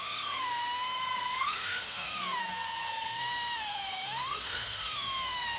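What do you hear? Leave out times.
Electric hand drill whining as it bores into a wooden chopping board. Its pitch rises and dips several times as the load on the bit changes.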